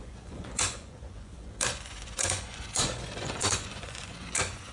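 Two Beyblade Burst spinning tops, one right-spin and one left-spin, clashing against each other in a plastic stadium. There are about eight sharp clicks at uneven intervals, some in quick pairs.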